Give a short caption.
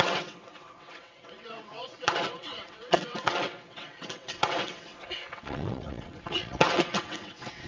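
Athletes breathing hard from fatigue, with faint voices in the background and scattered irregular knocks and clanks.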